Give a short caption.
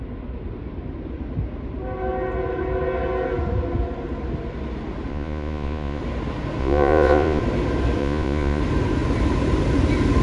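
CSX freight locomotive's air horn sounding the grade-crossing pattern, long, long, short.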